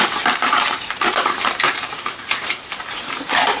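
A small white cardboard box and the breast pump's 9-volt AC adapter being handled: a run of irregular light clicks, taps and scrapes, busiest in the first second and again near the end.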